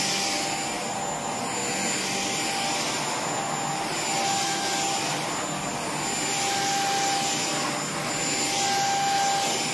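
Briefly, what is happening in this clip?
Cordless stick vacuum running over an area rug. Its motor holds a steady whine.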